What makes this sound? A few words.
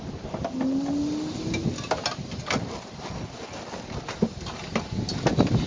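wind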